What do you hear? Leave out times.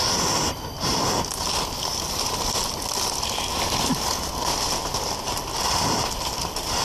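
Leaves and twigs rustling and crackling as bushes are pushed aside by hand, in several louder swells, over a steady high hiss.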